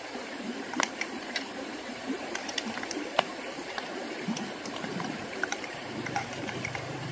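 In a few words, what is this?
stream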